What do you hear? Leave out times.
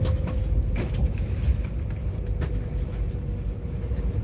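Passenger train heard from inside the carriage: a steady low rumble of the wheels on the rails.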